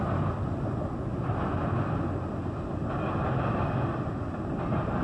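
CN freight train passing at a distance: the steady, even noise of its cars rolling along the rails.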